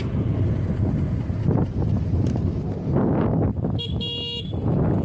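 Wind buffeting the microphone and road noise from a moving motorcycle, with a short vehicle horn toot about four seconds in.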